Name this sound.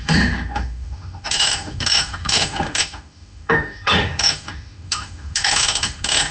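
ratchet wrench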